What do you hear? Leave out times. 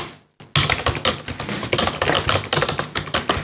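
Typing on a computer keyboard: runs of quick keystrokes broken by a few short pauses.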